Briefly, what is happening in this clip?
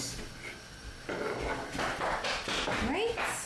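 Kitchen food-prep sounds: a knife scraping soft cooked food off a wooden cutting board, and utensils clinking and knocking against glass bowls and foil pans. There is low speech at times and a short rushing noise late on.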